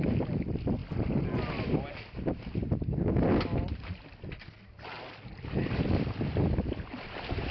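Wind buffeting the microphone over water sloshing and churning at a boat's side, where a hooked shark is thrashing at the surface, with brief bits of voices.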